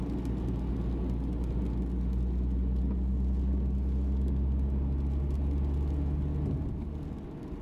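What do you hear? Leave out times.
Inside the cabin of a V36 Nissan Skyline 250GT on the move.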